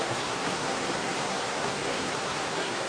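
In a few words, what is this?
waterfall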